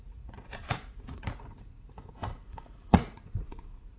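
Hard plastic graded-card slabs clicking and clacking as they are handled, set down on a stack of slabs and picked up. There are several separate sharp clicks, and the loudest comes about three seconds in.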